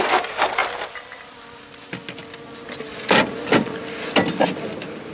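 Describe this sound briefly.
Honeybees humming steadily from an opened winter hive, with several sharp knocks and clunks as the wooden hive parts and queen excluder are handled.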